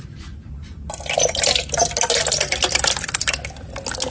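Canned minestrone soup poured from a tin can into the pot of a small rice cooker: liquid splashing with chunks of pasta, beans and vegetables. It starts about a second in and tails off near the end.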